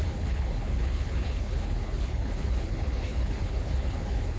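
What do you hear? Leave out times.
Freight train cars rolling slowly through the rail yard: a steady low rumble with a faint steady thin tone above it.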